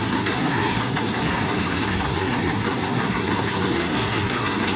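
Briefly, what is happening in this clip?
Diesel engines of tracked hydraulic excavators running steadily in a continuous, even drone.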